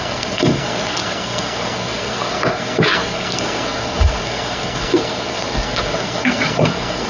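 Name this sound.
food preparation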